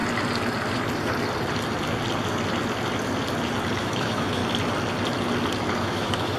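Cornstarch-battered squirrel pieces flash-frying in hot oil in a cast-iron skillet: a steady sizzle with fine crackles, cut off briefly near the end.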